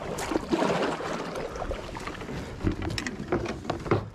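Water splashing and sloshing beside a plastic kayak as a hooked bass is brought alongside, followed by several short knocks and clicks of gear against the hull in the second half.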